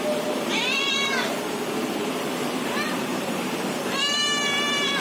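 Domestic cat meowing: a short meow about a second in, a faint brief one near three seconds, and a longer, louder meow a little after four seconds.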